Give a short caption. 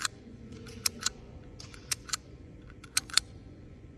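Chrome hand-held mechanical tally counter clicked with the thumb.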